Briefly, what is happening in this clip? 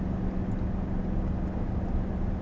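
2025 Chevrolet Silverado High Country pickup driving at highway speed: a low, steady road rumble inside the cabin.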